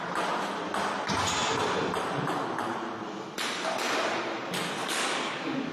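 Table tennis ball bouncing: about ten sharp, light taps at uneven intervals, each with a short echo off the sports hall walls.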